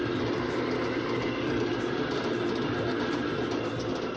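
Metal-shop machinery running steadily, a dense mechanical rumble and rattle.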